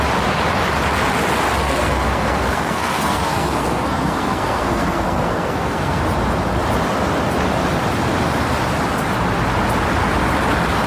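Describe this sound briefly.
City street traffic: cars passing on the avenue.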